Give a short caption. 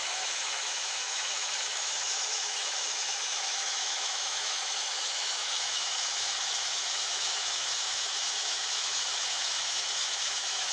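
Vertical band sawmill blade cutting lengthwise through a large log: a loud, steady sawing noise without a break.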